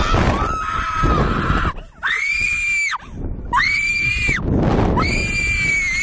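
Riders screaming on a SlingShot catapult ride: a held scream near the start, then three long high-pitched screams of about a second each. A steady low rushing rumble of wind on the microphone runs underneath.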